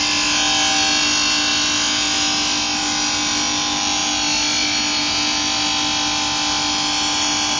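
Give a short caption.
Circular saw of an artificial stone slab cutting machine running and cutting a slab.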